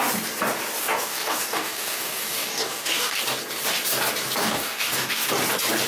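Hands rolling dough ropes on a tabletop: soft rubbing with many small knocks and taps, and a few brief, faint high vocal sounds from children.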